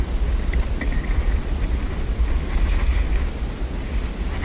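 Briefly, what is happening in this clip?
Steady low rumble on a kayak-mounted camera's microphone, with a few faint clicks and rustles from handling a spinning rod and reel.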